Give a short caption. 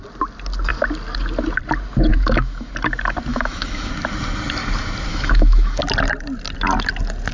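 Sea water sloshing and splashing against a GoPro in its waterproof housing at the surface.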